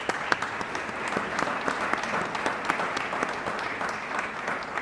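Seated audience applauding: many hands clapping together in a steady, dense patter.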